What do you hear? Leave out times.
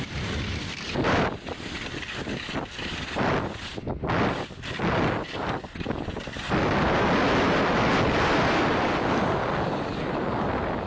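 Wind buffeting the camera microphone.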